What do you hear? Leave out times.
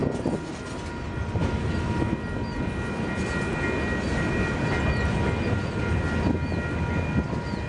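Freight cars (covered hoppers and a tank car) rolling slowly past while being shoved in reverse, their steel wheels rumbling and knocking on the rails, with a thin steady wheel squeal over the top. The rumble grows gradually louder.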